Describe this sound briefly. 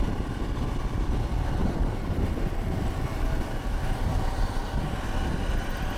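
Royal Enfield Himalayan's single-cylinder engine running under way, over a steady low rumble of road and wind noise. Vehicle horns beep several times.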